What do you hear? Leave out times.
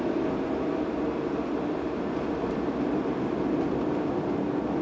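Car cabin noise while driving on a city road: steady engine and tyre noise.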